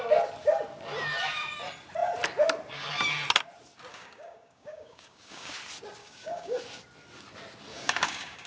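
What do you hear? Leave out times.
Several cats meowing, many short calls following one another and overlapping, with a few longer bending meows.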